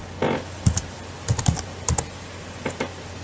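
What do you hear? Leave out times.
Pencil scratching and tapping on a linden board in short strokes, shading the marked outlines.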